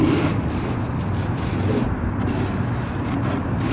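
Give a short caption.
Snow shovel scraping and pushing snow along a sidewalk, faint and intermittent, over a steady low hum of street traffic.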